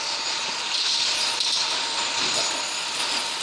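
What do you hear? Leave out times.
Downtown street traffic noise, steady.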